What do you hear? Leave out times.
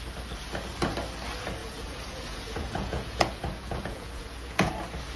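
Ground beef, almost done, sizzling in a pan while it is stirred.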